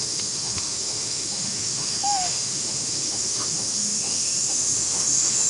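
Steady high-pitched insect chorus from the surrounding forest, with a faint short note repeating about twice a second and a single short falling call about two seconds in.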